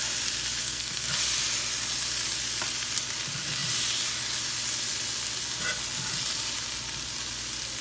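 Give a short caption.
Seasoned chicken strips and pan drippings sizzling in a hot frying pan while a fork lifts the pieces out, tapping against the pan a few times.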